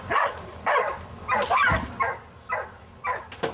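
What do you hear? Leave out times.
Several dogs caged in a pickup truck's bed barking and yelping over one another.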